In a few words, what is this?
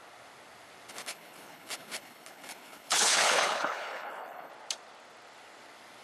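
rifle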